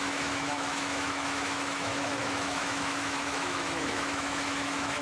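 A machine running with a steady hum: one constant low tone over an even hiss that does not change.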